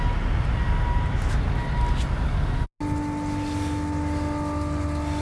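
Steady low road rumble inside a moving vehicle's cabin; it cuts off about two and a half seconds in, followed by the steady electric hum of a small utility pump running, drawing water out of a hot tub through a hose.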